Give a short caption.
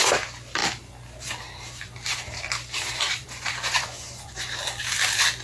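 Cardboard-backed Pokémon card pack packaging being torn and pried open by hand.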